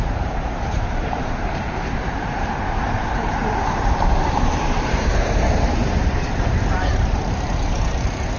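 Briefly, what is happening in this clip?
Outdoor ambience: a steady low rumble with the indistinct voices of people passing by.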